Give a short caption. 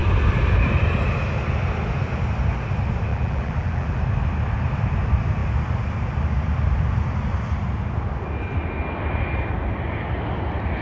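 Business jet on final approach passing low overhead.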